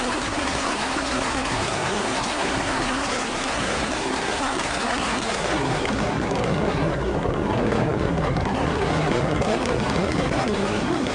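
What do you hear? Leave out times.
Loud steady rush of wind over the onboard camera's microphone on a flying Wot 4 radio-controlled model plane, mixed with the plane's motor.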